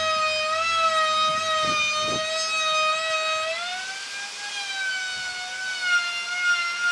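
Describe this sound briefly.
Handheld electric router (DCA) running at high speed, a loud steady whine, while routing the edge of a round pine tabletop.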